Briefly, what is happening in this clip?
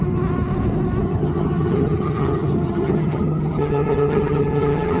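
Inmotion V13 electric unicycle being ridden: a steady high whine from its hub motor over dense road and wind noise.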